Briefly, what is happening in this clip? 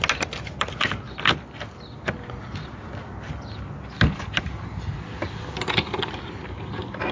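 Handling of a wooden skirting door's latches: a small brass barrel bolt slid by thumb and a metal hook-and-eye catch fastened at the bottom, giving a handful of sharp metal clicks and wooden knocks.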